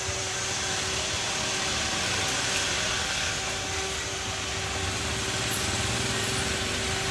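Street traffic with motor scooters and cars going by, a steady low rumble that swells a little about two-thirds of the way in, with a faint steady hum underneath.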